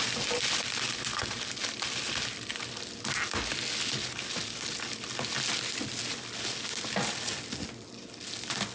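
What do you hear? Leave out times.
Clear plastic wrapping around a new food dehydrator crinkling and crackling as hands pull at it, with many sharp crackles.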